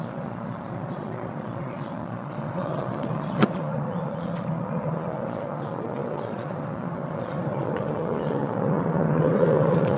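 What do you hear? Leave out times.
Outdoor park ambience: a steady background hum with faint bird chirps.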